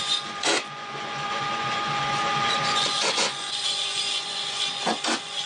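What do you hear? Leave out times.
An electric power tool running with a steady whine over a broad noise, with a few sharp knocks.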